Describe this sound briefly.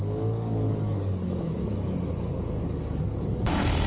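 Off-road vehicle engine running under load through sand dunes, its pitch rising and falling with the throttle.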